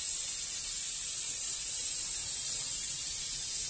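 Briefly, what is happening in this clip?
Aerosol adhesive foam hissing steadily out of a foam gun as a bead is laid along plasterboard.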